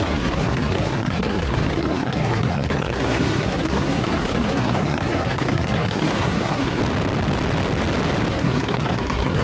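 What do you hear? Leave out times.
Steady, loud wind noise on the microphone of an aircraft in flight, with engine noise mixed into it and no distinct engine tone standing out.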